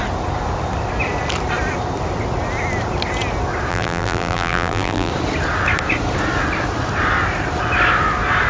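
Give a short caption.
A flock of crows cawing.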